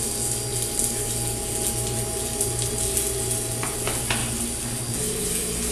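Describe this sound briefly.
Floured tilapia steaks sizzling on a hot flat griddle greased with pork lard, with a few light knocks as more pieces are set down. A steady low hum runs underneath.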